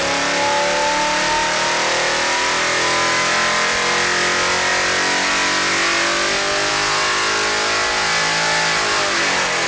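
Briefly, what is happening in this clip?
Holden 308 V8 on an engine dyno, breathing through a 650 Holley four-barrel carburettor on a one-inch spacer.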